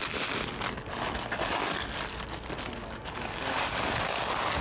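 Gift wrapping paper crinkling and rustling in irregular bursts as a small package is handled and unwrapped by hand.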